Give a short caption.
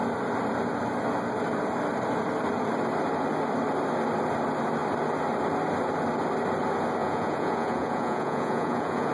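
Peterbilt winch truck's diesel engine running steadily while it powers the winch pulling a heavy motor package onto the truck, heard from inside the cab.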